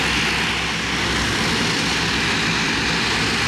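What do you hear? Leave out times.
Canadair CL-215T water bombers' twin Pratt & Whitney Canada PW123AF turboprop engines running as the aircraft taxi, a loud, steady propeller drone.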